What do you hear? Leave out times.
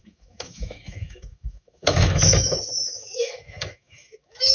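Scattered small clicks and knocks of a person moving on a doorway pull-up bar.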